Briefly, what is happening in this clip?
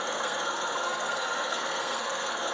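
Home-movie film projector running: a steady mechanical whir and clatter from its motor and film transport, holding an even level with a constant hum in it.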